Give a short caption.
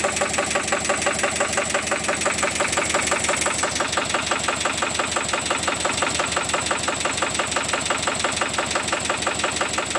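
Lombardini 9LD625-2 1248 cc two-cylinder diesel engine running steadily, with an even, rhythmic string of firing pulses.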